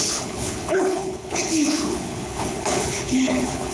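Three sharp slaps and thuds of karate strikes and body contact between two karateka in cotton gi, about a second or two apart, with short voice sounds in between.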